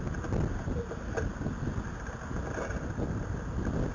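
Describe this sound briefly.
Strong gusty storm wind buffeting the microphone: a loud, uneven rush, heaviest low down.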